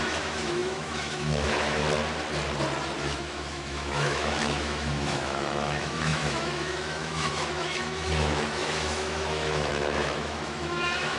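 A radio-controlled aerobatic helicopter in flight, its rotor and motor sound rising and falling in pitch again and again as it swoops and flips through manoeuvres.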